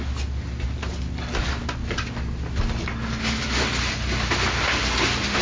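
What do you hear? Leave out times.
Plastic shopping bags crinkling and rustling as they are handled and packed into a small plastic trash can, with scattered light knocks.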